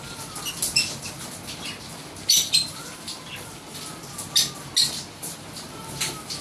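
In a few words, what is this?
lovebird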